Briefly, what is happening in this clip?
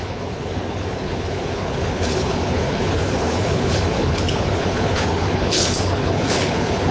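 Steady, loud machinery drone with a low hum from the paint booth's running equipment.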